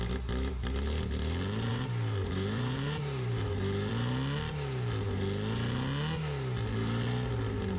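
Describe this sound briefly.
Austin-Healey Sprite race car's four-cylinder engine running from a cold start.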